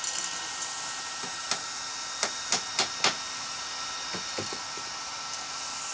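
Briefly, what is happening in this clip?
Aerosol spray paint cans hissing in short bursts over a steady background hiss.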